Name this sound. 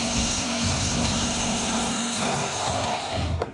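power screwdriver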